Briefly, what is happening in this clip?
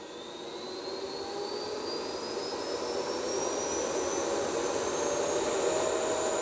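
FMS Futura's 64mm 11-blade electric ducted fan throttling up: a whine with rushing air that climbs steadily in pitch and loudness.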